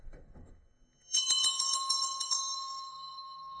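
Bell-ringing sound sample played back from the computer: about a second in, a bell is struck rapidly, about eight strikes a second for over a second, then its high ring fades out slowly.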